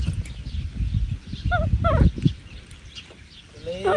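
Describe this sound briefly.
Baby macaque crying in short, high-pitched whimpering calls, repeated over and over, with a low rumble underneath.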